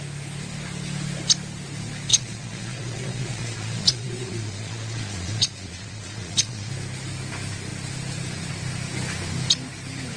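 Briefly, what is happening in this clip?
A steady low mechanical hum, like a running engine, with about a dozen sharp short clicks scattered irregularly through it.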